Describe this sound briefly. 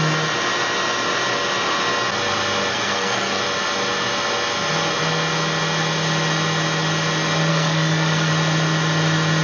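CNC router spindle running steadily while a small bit cuts an outline into carbon fiber sheet: a steady hum with a fainter high whine.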